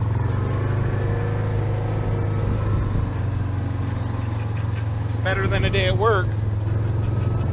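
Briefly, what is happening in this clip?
Side-by-side utility vehicle's engine running as it drives along a rough dirt track, a steady low drone.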